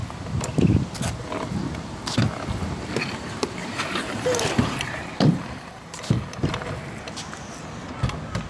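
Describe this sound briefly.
Stunt scooter being ridden on skate-park ramps: irregular clacks and knocks of wheels and deck on the surface, with faint voices in the background.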